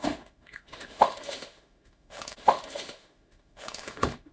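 A person chewing a chocolate candy close to the microphone: irregular soft mouth noises with a few sharper clicks and a little rustling.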